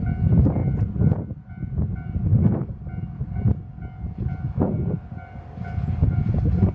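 Yamagata Railway YR-880 diesel railcar approaching, heard as a faint steady hum. Gusts of wind buffet the microphone.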